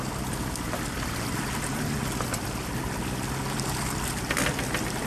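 Boat engine running steadily at low trolling speed, a constant low hum, with water and wind noise over it. A couple of faint clicks near the end.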